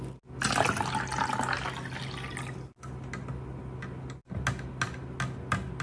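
Water splashing in a clear plastic tube as a small plastic doll is dunked and swished in it, for about two seconds starting half a second in. Later come a series of light clicks of the doll knocking against the plastic tube.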